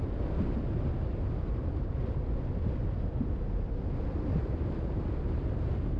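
Car driving along a road: a steady low rumble of road and tyre noise, with some wind noise.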